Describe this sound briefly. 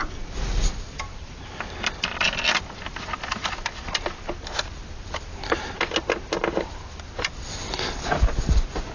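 Valve cover being refitted on a Doosan D34 diesel engine: irregular, scattered clicks, taps and light rattles of the cover and parts being handled and set in place.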